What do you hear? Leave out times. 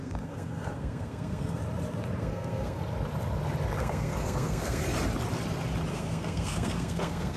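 Toyota Land Cruiser's 5.7-litre V8 running at low revs as it crawls over a rocky trail.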